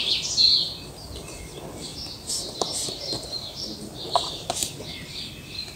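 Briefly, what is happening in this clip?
A songbird singing.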